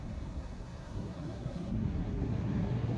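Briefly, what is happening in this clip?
Ocean surf washing and breaking on a sandy beach, with wind rumbling on the microphone.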